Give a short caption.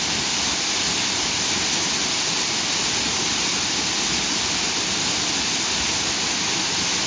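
Waterfall plunging into a rock pool: a steady, unbroken rush of falling water.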